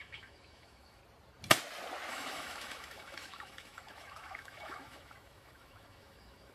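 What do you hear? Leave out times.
Water sloshing and splashing in several bouts as a long wooden pole is jabbed and swept through a shallow, muddy stream along the bank.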